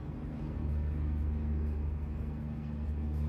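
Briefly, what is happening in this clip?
Roadside traffic noise of passing cars.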